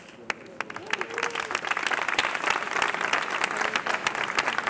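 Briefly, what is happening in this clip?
Audience applause.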